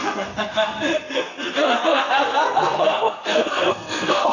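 People laughing hard and without a break, with voices overlapping.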